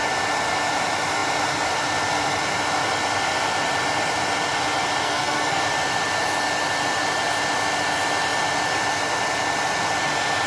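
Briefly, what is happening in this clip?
Hair dryer running steadily, an even rush of air with a thin high whine over it.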